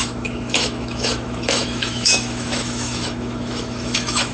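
A few faint, sharp clicks of a plastic fork against a dish during a meal, over a steady low hum.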